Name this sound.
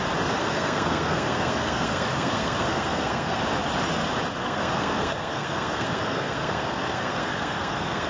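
rain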